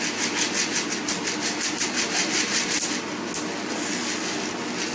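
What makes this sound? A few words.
coffee beans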